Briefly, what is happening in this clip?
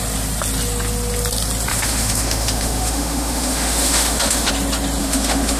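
JCB tracked excavator's diesel engine running steadily.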